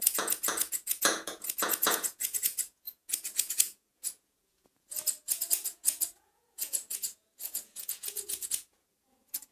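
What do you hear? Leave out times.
Grooming scissors snipping rapidly through a schnauzer's leg hair, in quick runs of cuts broken by short pauses.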